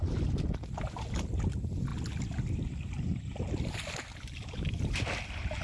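Water splashing and pouring as a bamboo cage fish trap is pulled up out of shallow floodwater, strongest about three and a half seconds in and again a little after five, over a steady low rumble of wind on the microphone.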